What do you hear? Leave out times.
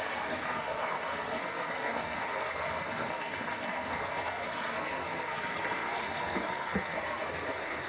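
Paddle wheel aerator with a 1.5 kW electric motor running steadily, its paddle wheels churning and splashing the water. A steady mechanical hum from the drive sits under the rushing splash.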